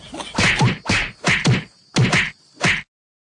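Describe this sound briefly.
A beating.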